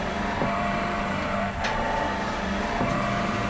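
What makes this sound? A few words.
room hum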